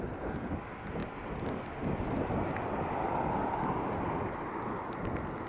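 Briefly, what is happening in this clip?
Wind buffeting a bike-mounted action camera's microphone during a ride, with rolling road noise.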